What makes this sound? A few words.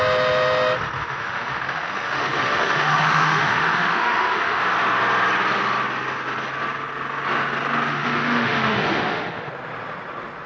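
bus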